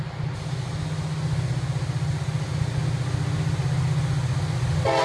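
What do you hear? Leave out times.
Approaching freight train led by EMD SD40-3 and GP40-3 diesel locomotives, the engines' low rumble growing steadily louder as they near.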